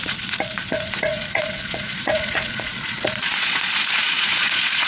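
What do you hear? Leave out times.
Garlic chive and shrimp pancake batter frying in hot oil in a pan.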